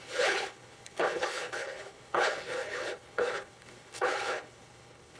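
A flat spreader scraping across a wood artist panel as it spreads white acrylic paint. It makes five short strokes about a second apart, each starting with a sharp scrape.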